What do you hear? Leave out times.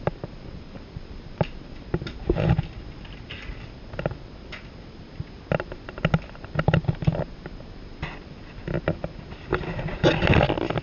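Footsteps and small handling knocks as people walk across a hard floor: irregular light taps.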